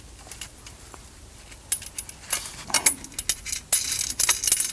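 Small metal hardware clinking as a nut is threaded onto a quarter-inch bolt by hand, with washers and the bolted metal strut ends ticking against each other. It is nearly silent for about two seconds, then comes a run of quick, faint clinks and ticks.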